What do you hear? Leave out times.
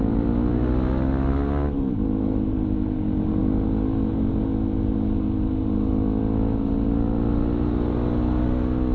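Yamaha WR155R's single-cylinder engine through an aftermarket racing exhaust, heard from the rider's seat while riding.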